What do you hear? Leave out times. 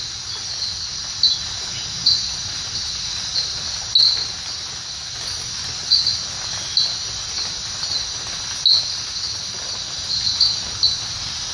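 Night insect chorus: a steady high-pitched trilling.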